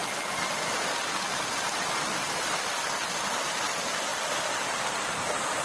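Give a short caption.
Water jets of a public fountain spraying up and splashing back into the basin: a steady, even hiss of falling water.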